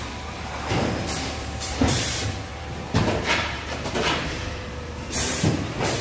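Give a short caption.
Automatic cup filling and sealing machine running through its cycle: repeated knocks and clanks of moving parts.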